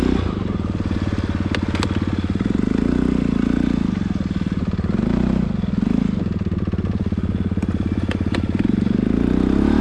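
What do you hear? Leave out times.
Quad bike engine running while riding.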